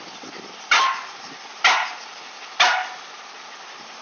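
A dog barking three times, about a second apart, each bark sharp and short.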